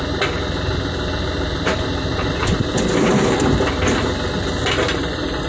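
Diesel engines of a JCB 3DX backhoe loader and a farm tractor running steadily. About three seconds in there is a louder rush of soil and the digging bucket, and a few sharp knocks come at intervals.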